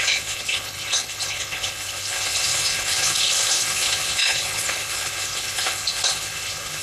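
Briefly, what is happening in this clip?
Sliced onions sizzling steadily in a little hot olive oil in a frying pan as they are sautéed and turned, with scattered sharp clicks of the utensil against the pan.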